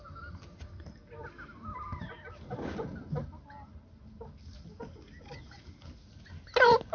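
Chickens clucking softly, with one short loud call about six and a half seconds in followed by a few quieter ones.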